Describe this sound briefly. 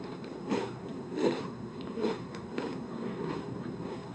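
Close-miked chewing and lip smacking on a mouthful of Paqui Haunted Ghost Pepper tortilla chips.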